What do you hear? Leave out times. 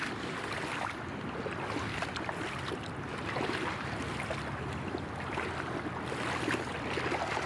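River water rushing steadily, with irregular splashing as legs wade through the current.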